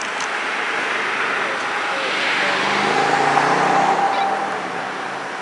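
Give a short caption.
Road traffic passing.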